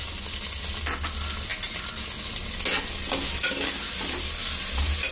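Chopped tomatoes and browned onions sizzling in hot oil in an earthenware pot, with a steady sizzle. From about a second in, a ladle stirs them, scraping against the clay at irregular strokes.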